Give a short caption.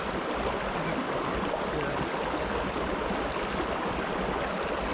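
A few footsteps.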